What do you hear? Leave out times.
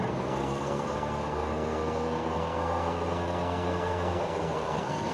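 Small moped engine running while riding.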